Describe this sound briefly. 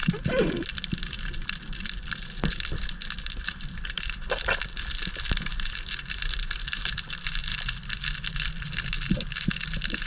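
Underwater ambience picked up by a camera in its housing.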